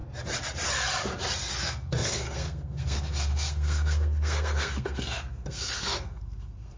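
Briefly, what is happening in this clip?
Steel broad knife scraping over dried Tradeset 20 joint compound on a plasterboard patch, knocking off the rough edges of the first coat.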